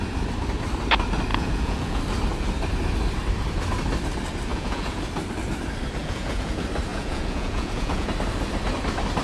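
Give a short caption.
A freight train's cars rolling past: the steady rumble of steel wheels on rail.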